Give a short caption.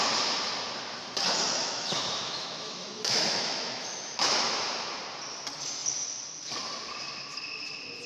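A badminton rally.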